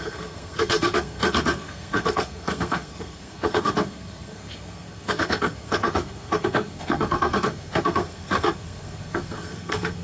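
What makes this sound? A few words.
tapping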